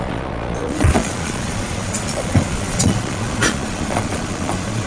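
A sharp knock about a second in, then three lighter knocks, over a steady low hum.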